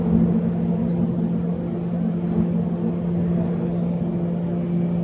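Towboat's diesel engines running at a steady drone while pushing a tow of loaded coal barges.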